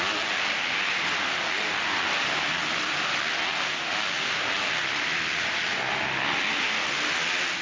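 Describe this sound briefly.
Several motocross dirt bikes revving and running hard around an indoor arena track, a loud, steady din of overlapping engines with no let-up.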